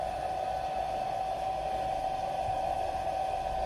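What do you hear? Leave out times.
Hair dryer running steadily at full speed, a motor whine over the rush of air, heating a phone's back glass to soften its adhesive.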